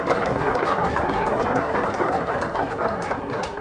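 Lecture-hall audience applauding in a dense patter of many hands, dying away at the end.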